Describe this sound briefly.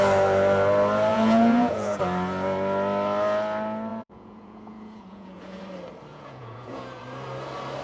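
Hillclimb race car engines at high revs, pitch climbing and dropping with gear changes and lifts off the throttle.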